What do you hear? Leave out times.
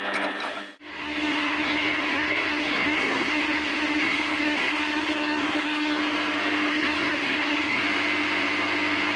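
Front-loading washing machine spinning its drum, with the load in on a cotton programme with an 800 rpm spin: a steady motor whine over the hum of the drum.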